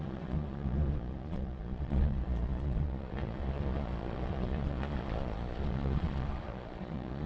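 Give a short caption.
4x4 vehicle driving along a rough dirt trail: a steady rumble of engine and running noise.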